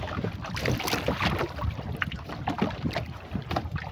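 Choppy water lapping and slapping irregularly against the hull of a wooden canoe, with wind rumbling on the microphone.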